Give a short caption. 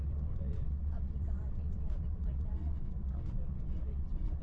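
Car interior noise while driving: a steady low rumble of road and engine, with scattered small knocks from the road surface and indistinct voices now and then.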